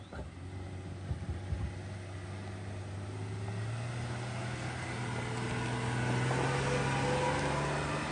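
Toyota Tacoma pickup's engine pulling under load as it climbs a steep dirt hill, its note slowly rising in pitch and growing louder as the truck comes up close. A few knocks sound about a second in.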